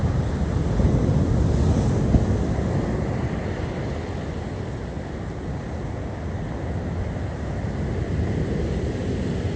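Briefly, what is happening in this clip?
Rough storm surf breaking and washing up the beach, with strong wind buffeting the microphone as a constant low rumble.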